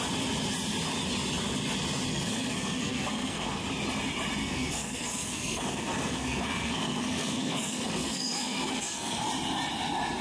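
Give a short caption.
Indian Railways express hauled by a WAP-7 electric locomotive running through a station at speed without stopping.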